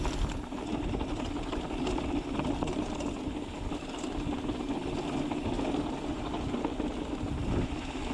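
A motor running steadily: a constant hum over continuous noise.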